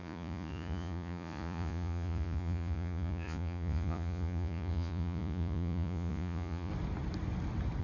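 A vehicle engine idling steadily: an even, low hum with no revving.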